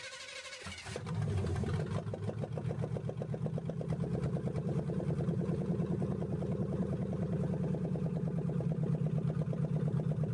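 Chevy small-block V8 cranked by the starter, catching after about a second and then running loud through bare exhaust manifolds with no pipes or muffler. It is running cold, with the choke still on as the owner thinks.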